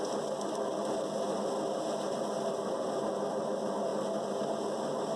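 Paddy thresher running steadily as bundles of rice stalks are held against its spinning drum to strip off the grain.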